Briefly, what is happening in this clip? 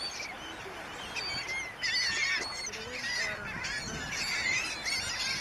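A flock of laughing gulls calling continuously, many short calls overlapping.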